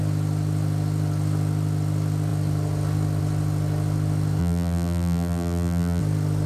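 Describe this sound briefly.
Turbocharged Subaru BRZ's 2.0-litre flat-four engine idling steadily just after start-up.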